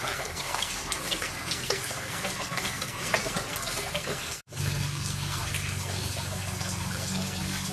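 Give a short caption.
Water running steadily from a tap and splashing into a sink, with two brief abrupt breaks.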